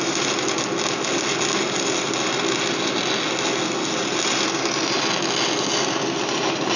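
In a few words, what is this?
welding arc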